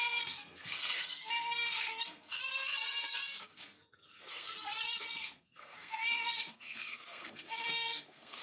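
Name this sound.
goat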